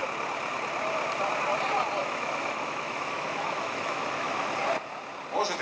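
Steady engine noise mixed with the chatter of many voices, which breaks off suddenly about five seconds in; a voice starts speaking just before the end.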